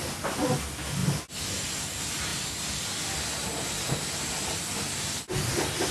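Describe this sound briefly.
Compressed-air touch-up spray gun spraying etch primer.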